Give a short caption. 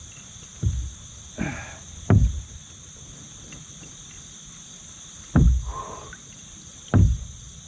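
Five knocks and thumps on a kayak's hull as the paddler shifts and handles gear in his seat, with two brief rustles between them. A steady high insect buzz runs underneath.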